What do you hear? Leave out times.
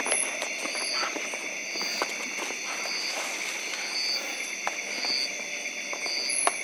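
Night insects.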